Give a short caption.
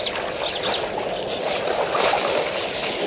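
Water splashing and trickling as an African elephant drinks at a waterhole.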